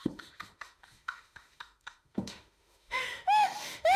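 Hard laughter from two women: wheezing, breathy near-silent laughing in quick repeated gasps, breaking about three seconds in into loud, high-pitched shrieks of laughter.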